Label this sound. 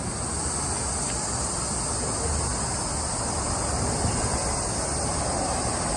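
outdoor ambience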